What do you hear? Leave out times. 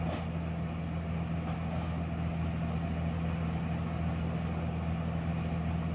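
Combine harvester's diesel engine running steadily at working speed while its unloading auger pours threshed paddy into a trolley: a constant loud drone with a deep hum.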